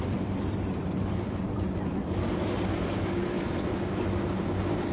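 Automatic sugarcane peeling machine running as a purple sugarcane stalk is fed through it: a steady electric motor hum under the whir and rasp of its peeling heads, with a higher steady tone joining about halfway through.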